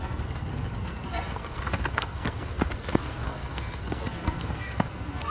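Footsteps running on a dirt pitch during a casual football game, with a scatter of sharp knocks from about one and a half seconds in and players' shouts and voices around. A steady low rumble of wind or handling noise on the microphone runs underneath.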